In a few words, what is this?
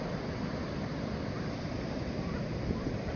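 ocean surf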